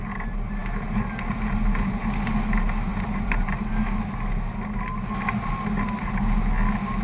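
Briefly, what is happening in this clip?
Rushing airflow buffeting the microphone of a camera on a hang glider in flight, steady with gusty surges. A faint beeping tone rises and falls in pitch over it, from a flight variometer reporting climb and sink.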